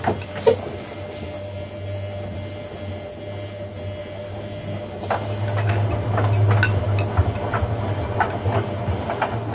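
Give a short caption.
LG Direct Drive front-loading washing machine in its wash cycle: the drum tumbles a sudsy load with a low motor hum and frequent clicks and clinks as the laundry drops.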